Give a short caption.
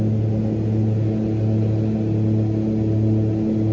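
Light propeller aircraft's engines at takeoff power, heard from inside the cabin.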